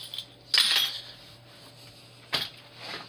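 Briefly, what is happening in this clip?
A few scattered knocks and rustles from someone moving about a room.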